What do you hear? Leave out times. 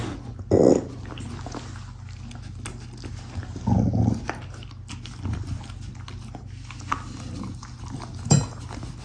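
A Samoyed licking an empty plate clean: irregular wet licks and slurps.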